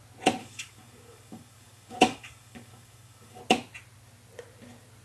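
Small spring-loaded thread snips cutting the warp threads off a cardboard loom. There are three faint, sharp snips about a second and a half apart, with fainter clicks between them.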